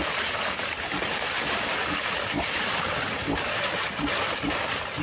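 Pigs grunting in short, irregular bursts, with wet sloshing and splashing.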